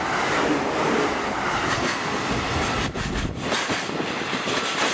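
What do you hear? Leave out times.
Container freight train's flatcars rolling past at speed, the wheels clicking over the rail joints in a loud, continuous clatter.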